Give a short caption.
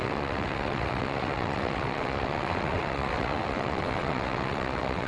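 Steady, even rushing noise of wind and surf, with the far-off rumble of a passing Amtrak passenger train mixed in and no distinct horn or clanks.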